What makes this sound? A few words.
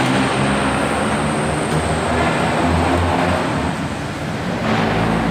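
vehicle engine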